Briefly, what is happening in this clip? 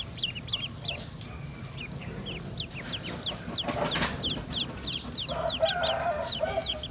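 A crowd of ducklings peeping, many short high peeps overlapping in a constant chatter, with a few lower, softer calls now and then.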